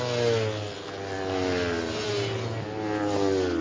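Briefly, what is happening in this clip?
Sport motorcycles accelerating hard through the gears, the engine note rising in pitch and dropping back at each upshift.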